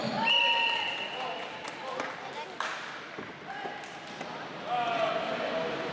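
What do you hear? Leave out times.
Basketball bouncing on a hardwood gym floor with repeated sharp thuds, echoing in a large hall, with players' voices calling out on the court.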